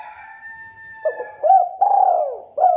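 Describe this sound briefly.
Spotted dove cooing: seven phrases, each a run of four or five quick coos that rise and fall in pitch.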